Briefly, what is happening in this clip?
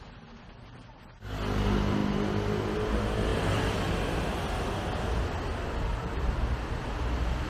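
City street traffic noise.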